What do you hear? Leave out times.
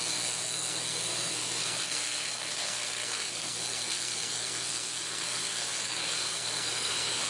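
TIG welding arc on an aluminum frame, a steady crackling hiss over a low hum.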